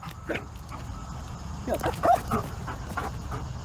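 Belgian Malinois giving a few short whines, most of them clustered about two seconds in.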